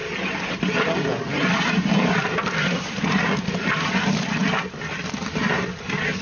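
A long-handled ladle stirring a watery curry in a large metal pot, with liquid sloshing and splashing as chunks of potato drop in, and frequent short knocks and scrapes throughout.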